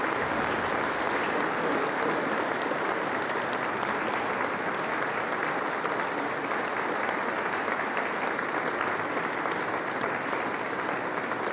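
Large audience applauding steadily in a hall, sustained clapping with no let-up.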